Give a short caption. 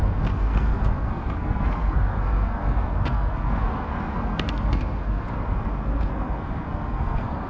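Inline skates on concrete skatepark ramps: faint clicks and knocks of wheels and frames from the skaters, under a steady low outdoor rumble.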